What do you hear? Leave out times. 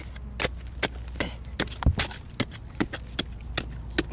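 A pointed digging stick jabbed again and again into hard, stony dirt, breaking it up.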